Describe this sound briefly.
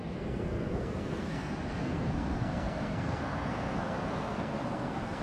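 Ocean surf breaking and washing up the sand, swelling and easing wave by wave.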